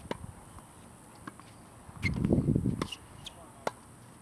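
Tennis balls struck by racquets on outdoor hard courts: about half a dozen scattered sharp pops. A brief low rumble, the loudest sound, comes about two seconds in and lasts under a second.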